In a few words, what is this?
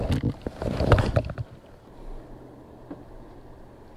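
gear handling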